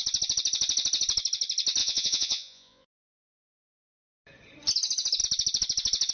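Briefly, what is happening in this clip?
Caged cililin and kapas tembak songbirds calling in long bursts of very rapid, high-pitched notes. There are five bursts with short pauses between them.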